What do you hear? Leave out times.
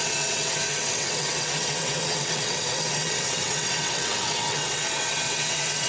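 Grizzly G0514X2B bandsaw resawing a green cedar log with a 1.25-inch, 1.3 TPI hook-tooth blade.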